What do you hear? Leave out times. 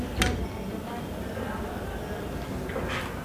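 Busy restaurant room noise with background chatter, broken by three short, sharp clinks of a steel spoon against plates.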